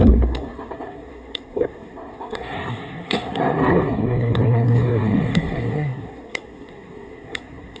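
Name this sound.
echo sounder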